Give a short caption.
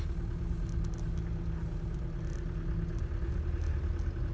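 Car driving along a snow-covered road, heard from inside the cabin.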